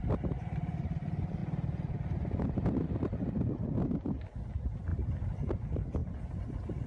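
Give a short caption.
A vehicle engine running steadily close by, with a fast, even throb and a wavering whine above it, and a few sharp knocks and rattles.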